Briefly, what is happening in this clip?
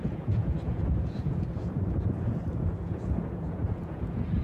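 TV drama soundtrack: low wind-like rumble and crowd ambience on a shoreline.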